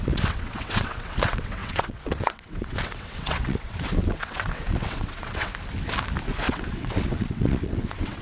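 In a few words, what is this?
footsteps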